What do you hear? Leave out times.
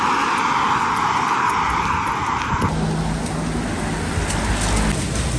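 Road traffic noise: a steady rush of passing vehicles.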